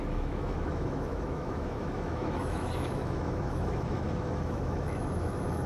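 Off-road vehicle driving slowly along a rutted dirt trail: a steady low rumble of engine and tyres.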